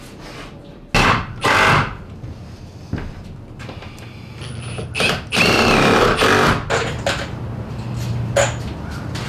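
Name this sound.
circular saw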